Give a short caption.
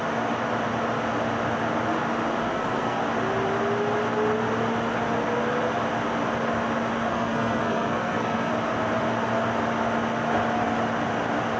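Meitetsu 6000 series resistor-controlled electric train with a steady hum and a constant low tone.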